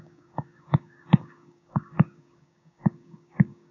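A stylus tapping on a tablet or touchscreen during handwriting: about eight sharp, irregularly spaced taps as each pen stroke touches down, over a faint steady hum.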